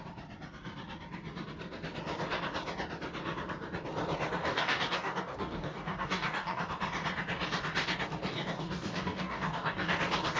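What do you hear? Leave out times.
Narrow-gauge Baldwin C-18 2-8-0 consolidation steam locomotive working a train: a loud, dense run of exhaust and rolling noise.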